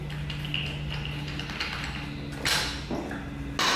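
Handling noise as a small refractor telescope is lifted off its mount: a few faint ticks, then two sharp knocks near the end, the second louder.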